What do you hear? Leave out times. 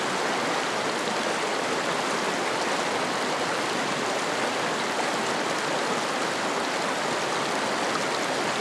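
Mountain stream rushing over rocks and a small cascade, a steady close hiss of running water.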